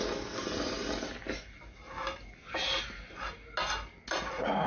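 Metal spoon scraping and clinking against a ceramic plate as the last of the lamb broth is scooped up and sipped. There are several short clinks, the sharpest about four seconds in, and a louder, longer scrape near the end.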